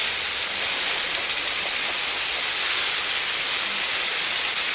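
Garden hose spray wand on a shower setting watering a freshly repotted ficus bonsai: a steady hiss of spray falling on the coarse, gravelly draining substrate in its pot.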